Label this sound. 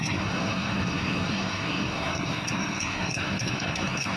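grater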